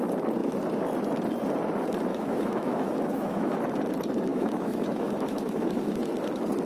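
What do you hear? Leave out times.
City bike rolling along a paved path: a steady, dense rattle and rolling noise from the moving bike.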